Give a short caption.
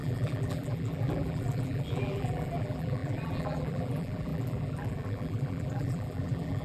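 Steady low mechanical hum, with indistinct voices talking in the background.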